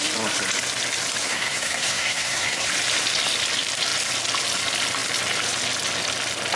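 Four eggs frying in a pan, a steady sizzle with small crackles, while a wooden spatula breaks them up and stirs them into scrambled eggs.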